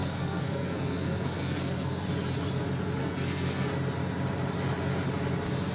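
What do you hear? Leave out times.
Truck-mounted borewell drilling rig running under load, its engine and air compressor giving a loud, steady drone while the drill rod turns in the hole and mud slurry is flushed out.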